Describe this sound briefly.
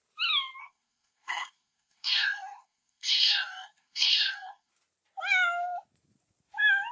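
Kittens meowing over and over.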